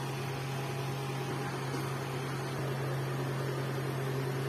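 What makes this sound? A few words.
machine hum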